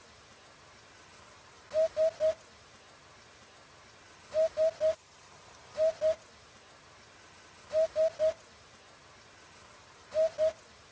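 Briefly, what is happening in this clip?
Eurasian hoopoe calling.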